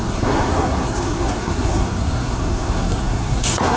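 A single sharp knock near the end, over a low steady background rumble.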